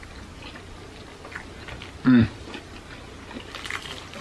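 A single short, loud burp about halfway through, falling in pitch, after a drink from a cup. Around it, faint mouth sounds and hands pulling apart a fried chicken wing.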